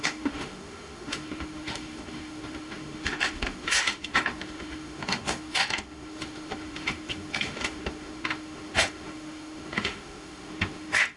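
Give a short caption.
Screwdriver and putty knife clicking and scraping against the metal retaining tabs and plastic housing of a dishwasher soap dispenser as the tabs are pried up: an irregular string of sharp clicks and taps over a faint steady hum.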